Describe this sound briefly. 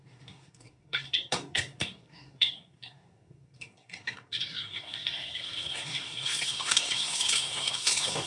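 Hot oil in a wok popping in sparse crackles.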